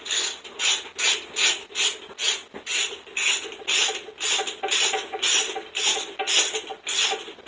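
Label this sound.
ratchet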